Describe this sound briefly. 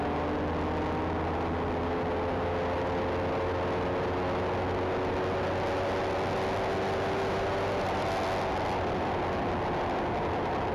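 Formula 1600 race car engine at racing speed, its pitch repeatedly climbing as it accelerates and dropping back at gear changes, under a loud steady rush of noise.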